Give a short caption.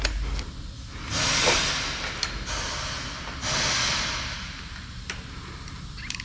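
Hand lever grease gun being pumped into a grease fitting on a car-wash brush bearing: clicking lever strokes with short squelching, hissing squirts, over a low steady rumble.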